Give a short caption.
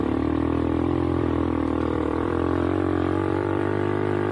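ATV engine running under load on a rough dirt track.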